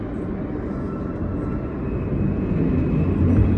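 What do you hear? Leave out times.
2007 Kawasaki R160B subway car running between stations.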